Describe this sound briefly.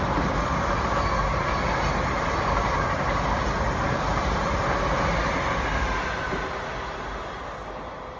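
An express train running past at speed.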